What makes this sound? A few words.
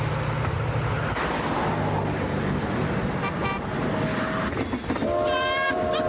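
vehicle horn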